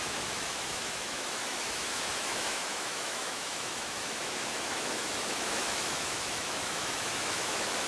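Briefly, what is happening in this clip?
Sea water rushing and churning along the hull of a moving cruise ship, a steady unbroken rushing noise.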